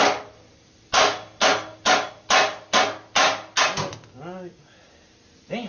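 Hand hammer striking the steel frame of a sandblast cabinet's rotary table, a run of about nine sharp ringing blows at roughly two a second, ending about two-thirds of the way through.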